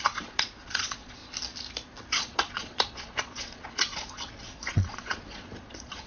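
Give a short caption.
Biting and chewing a whole cooked shrimp with its shell on, the shell crunching in an irregular run of sharp crackles.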